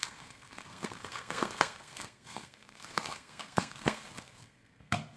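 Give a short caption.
Plastic bubble wrap being handled and pulled open by hand.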